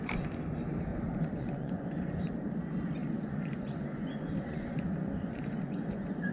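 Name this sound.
ambience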